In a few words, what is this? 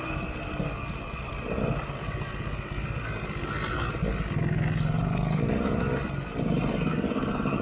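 motorcycle engine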